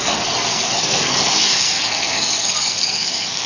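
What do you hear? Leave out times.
Mine-train roller coaster running through a rock tunnel: a steady, loud roar of wheels on track and rushing air.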